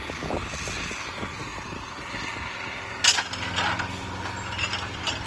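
Dragline excavator running as its bucket swings on the hoist and drag cables, the engine a steady low drone that firms up a little past the middle. About three seconds in comes one sharp clank, followed by a few lighter rattles.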